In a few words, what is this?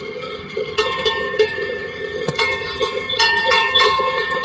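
cowbell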